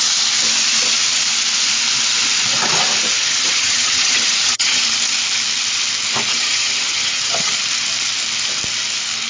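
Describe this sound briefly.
Thick slices of pork searing in a little oil in a pan, with a steady sizzle.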